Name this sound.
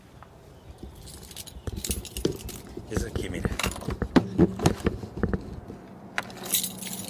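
car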